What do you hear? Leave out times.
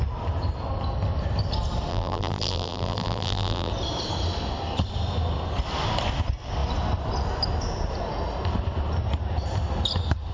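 Several basketballs bouncing on a wooden court during a warm-up, irregular overlapping thuds echoing in a large sports hall.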